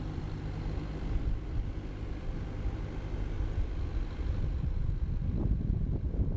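Vintage tractor engine running steadily and fading out of earshot, with wind buffeting the microphone taking over.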